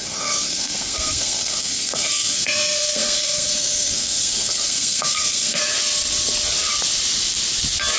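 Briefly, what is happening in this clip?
Diced onions and pomegranate seeds sizzling in a black metal pan over a fire.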